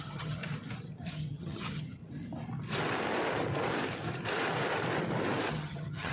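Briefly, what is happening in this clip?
Dry leaves crunching and rustling as a gloved hand presses them down into a fabric compost bag.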